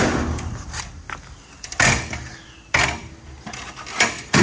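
Retractable folding hard bed cover on a truck service body, its hinged panels being pulled out: a sliding rattle at first, then a few sharp knocks about two, three and four and a half seconds in as the panels drop into place and the latch handle is worked.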